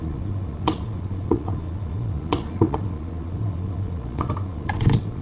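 Scattered clicks of a computer mouse and keyboard keys during desktop editing, about a dozen short, sharp clicks at irregular spacing. A faint steady low hum runs underneath.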